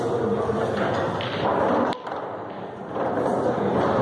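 A single sharp click of a pool cue striking the cue ball about two seconds in, over the murmur of spectators talking in a large hall.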